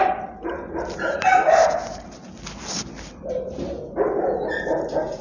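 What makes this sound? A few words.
dog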